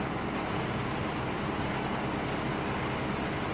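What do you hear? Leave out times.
Wood sawdust crusher and its blower running at full speed: a loud, steady noise over a low hum, with occasional short knocks as wood scraps shovelled into the hopper are crushed.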